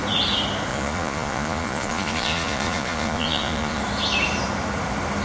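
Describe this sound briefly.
Carolina chickadee nestlings calling from inside a nest box.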